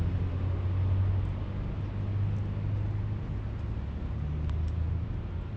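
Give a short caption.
Steady low engine rumble, like a motor vehicle running, with a few faint ticks.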